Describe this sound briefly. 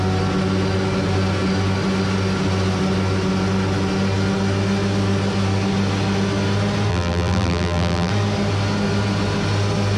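A steady, unchanging mechanical hum with a low, even drone and overtones above it.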